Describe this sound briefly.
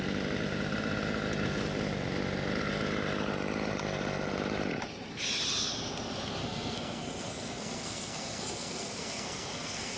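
Small two-stroke chainsaw running steadily.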